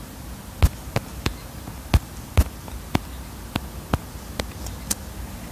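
Light, irregular clicks of typing on a smartphone's on-screen keyboard, about ten keypresses spread over some four seconds, then the clicking stops.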